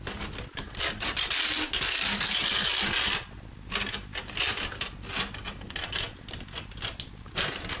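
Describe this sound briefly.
Small metal plumbing fittings and washers clinking and rattling as they are handled.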